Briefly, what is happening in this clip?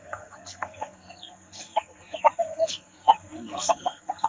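Aseel chickens clucking and calling.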